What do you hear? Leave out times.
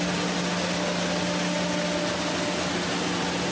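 Peanut shelling and grading machinery running: a steady motor hum under a dense, even hiss.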